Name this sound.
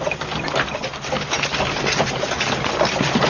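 marching troops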